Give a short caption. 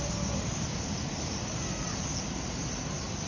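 Steady outdoor background with a low rumble, over which a large flock of small birds flying overhead makes a faint, continuous high chatter, with a few single chirps standing out.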